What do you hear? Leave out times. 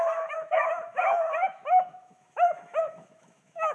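Several beagles baying while running a rabbit.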